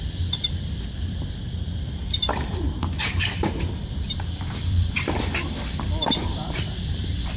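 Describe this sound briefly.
Tennis rally on an outdoor hard court.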